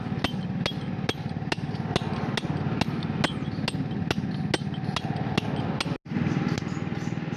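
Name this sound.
hammer and chisel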